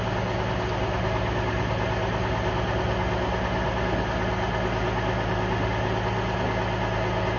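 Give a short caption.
Medium-duty tow truck engine running steadily at idle while its winch pulls a stuck box truck out of the mud.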